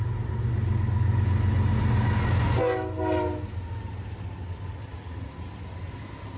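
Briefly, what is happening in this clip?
Freight cars rolling past on jointed rail, with a clatter and a faint wheel squeal.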